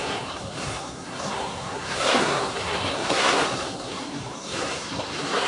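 Small sea waves breaking gently and washing up the sand, a steady hiss of surf that swells twice around the middle.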